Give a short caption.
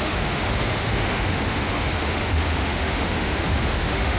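Steady rush of a large waterfall and the white-water river below it, an even, unbroken noise of falling and churning water.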